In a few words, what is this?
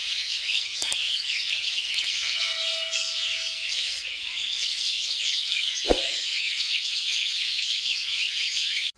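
birds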